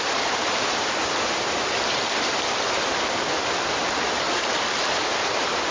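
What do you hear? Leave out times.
Gentle lagoon waves lapping at the shore.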